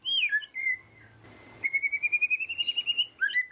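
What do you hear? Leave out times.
White-rumped shama singing: fast runs of varied whistled and chattering notes.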